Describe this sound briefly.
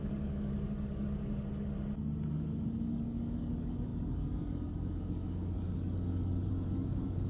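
Helicopter running.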